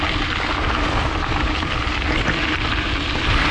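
Wind buffeting the microphone of a bike-mounted camera, over gravel-bike tyres rolling on a dirt and gravel road. It is a steady loud rush with deep rumble, getting a little louder about three and a half seconds in.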